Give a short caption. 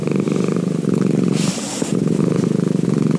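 A domestic cat purring: a steady, low, pulsing rumble.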